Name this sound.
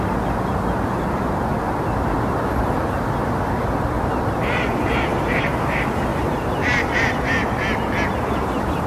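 duck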